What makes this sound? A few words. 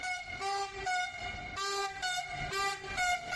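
train horn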